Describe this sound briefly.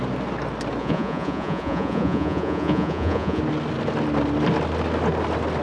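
Heavy rain beating on a car's roof and windows, heard from inside the cabin as a steady pattering hiss.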